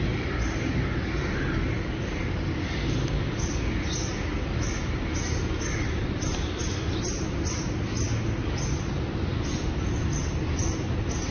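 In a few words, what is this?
chirping animal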